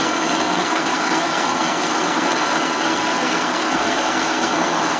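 Countertop blender running steadily, blending iced coffee made with ice cubes, milk and cocoa powder.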